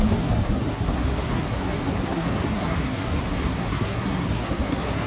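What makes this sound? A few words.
wind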